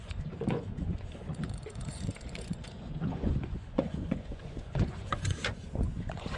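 Wind buffeting the microphone over water lapping against a drifting boat's fiberglass hull, with scattered knocks on the deck; no engine running.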